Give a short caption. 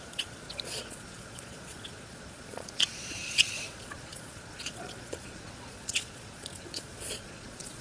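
Close-up eating by hand: chewing, and fingers pressing and gathering rice on a clay plate, with scattered faint clicks and taps.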